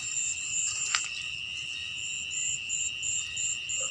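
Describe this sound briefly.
Night insect chorus: crickets keep up a steady high trill.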